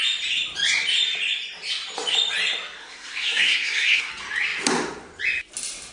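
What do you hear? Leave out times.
Budgerigars chirping and chattering, many short chirps overlapping one after another.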